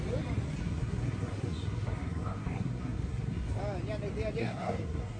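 Voices talking in snatches over a steady low rumble of outdoor street noise.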